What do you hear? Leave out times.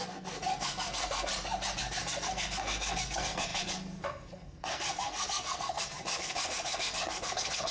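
Hand file rasping over a plastic part, grinding down a lumpy repair of hardened super glue and baking soda. Fast back-and-forth strokes in long runs, broken by a few short pauses.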